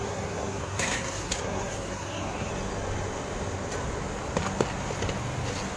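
Steady low background hum with a few light clicks and taps scattered through.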